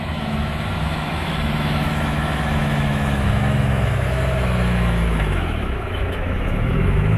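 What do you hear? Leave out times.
Off-road 4x4 engines, ending with a Toyota Land Cruiser 80-series, running as the trucks creep down a steep dirt slope; the engine note drifts up and down.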